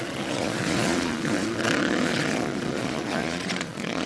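Several off-road motorcycles racing past close by on sand, their engines revving up and down as they accelerate and shift.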